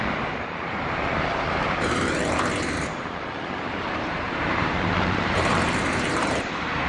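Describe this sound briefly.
Steady, machine-like noise drone from an electroacoustic industrial soundtrack.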